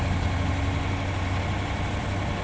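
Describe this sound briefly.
Heavy diesel engines of a Cat 336D excavator and a Cat 740 articulated dump truck running steadily as the excavator loads the truck, a deep, even rumble.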